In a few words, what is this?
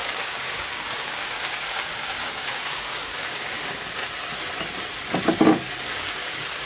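frying pan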